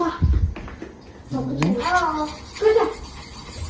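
A child's voice vocalizing in short bursts without clear words, with a low bump near the start and a single sharp click a little before the middle.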